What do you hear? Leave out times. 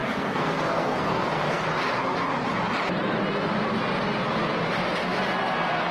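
A pack of saloon stock cars racing together, many engines revving up and down at once in a steady, loud blend.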